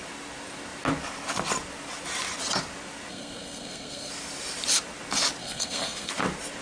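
Hands handling bare steel knife blades on paper laid over cardboard: several sharp clicks and knocks as the blades are moved and set down, the loudest about a second in, a little under three seconds in, and near the end, with paper rubbing and scraping between them.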